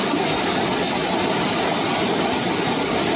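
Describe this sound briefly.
Stream water rushing and splashing over rocks in a shallow mountain brook, a steady wash of noise without a break.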